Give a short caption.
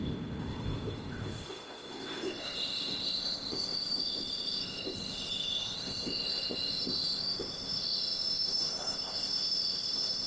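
Steel wheels of passenger coaches squealing as the train slows into the station.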